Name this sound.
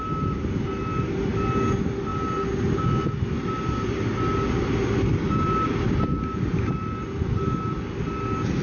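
reversing alarm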